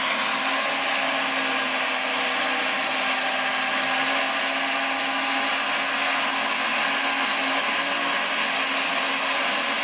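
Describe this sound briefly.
Radio-controlled model hydraulic excavator (Liebherr 956) at work, its electric-driven hydraulic pump and motors giving a steady loud whir as it digs and swings.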